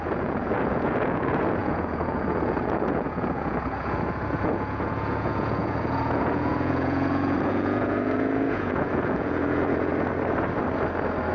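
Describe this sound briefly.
An engine running steadily, its low hum shifting in pitch now and then, with wind noise on the microphone.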